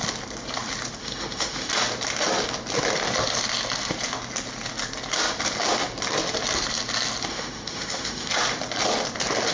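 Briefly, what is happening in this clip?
Trading cards in plastic sleeves being handled and sorted on a table.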